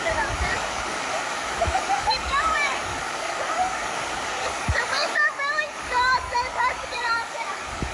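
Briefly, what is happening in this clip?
Waterfall pouring into a plunge pool: a steady rush of falling water.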